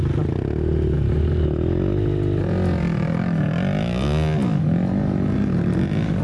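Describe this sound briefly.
Off-road dirt bike engines running and revving under load on a steep climb.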